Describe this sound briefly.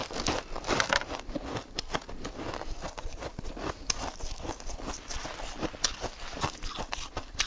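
Close-miked biting and chewing of blocks of shaved ice with dried rose petals: a steady run of crisp, irregular crunches and crackles.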